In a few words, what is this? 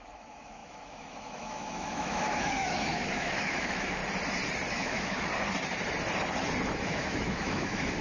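passenger train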